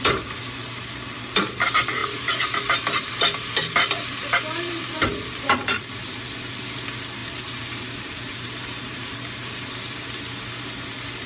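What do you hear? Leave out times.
Chopped onion, tomato, serrano chile and garlic frying in a pot with a steady sizzle.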